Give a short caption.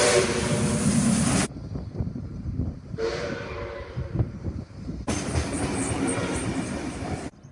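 Train horns from several different trains, edited one after another.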